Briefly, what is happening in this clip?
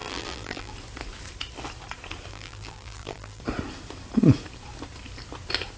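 A person chewing a mouthful of hot chicken and stuffing casserole, with small wet mouth clicks.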